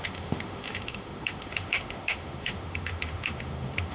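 Small screwdriver turning a tiny screw in a plastic toy tire rack, with fingers handling the plastic: a dozen or so light, irregularly spaced clicks and ticks.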